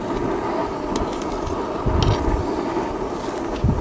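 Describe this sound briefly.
Steady vehicle rumble with wind noise on the microphone and a couple of low thumps.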